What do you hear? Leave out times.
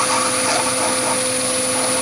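Chinese mini lathe motor running with a steady whine while the tool cuts brass, parting off a spinning top.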